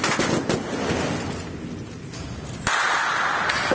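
Squibs firing as simulated bullet hits: a dense run of sharp pops and crackle. About three seconds in it changes suddenly to a brighter, hissing crackle.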